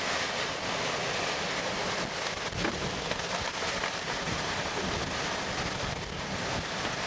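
Violent severe-thunderstorm wind gusting through trees and buffeting the microphone: a loud, steady rush of noise with a few stronger gusts about two and a half seconds in. These are the damaging winds of a rear-flank downdraft or a nearby tornadic circulation, strong enough to be knocking trees over.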